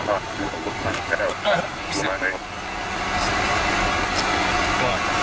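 Indistinct voices in the background, then a steady mechanical hum that grows louder about two and a half seconds in.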